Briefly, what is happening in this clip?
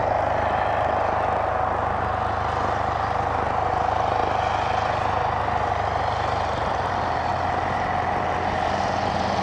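The AT-10 blimp's propeller engines running steadily, a continuous droning hum whose pitch shifts slightly now and then as the crew handle the ship on the ground.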